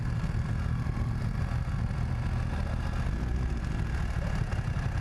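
BMW 900 cc parallel-twin motorcycle engine running steadily at low revs while the bike is ridden slowly, a low rumble heard from on the bike.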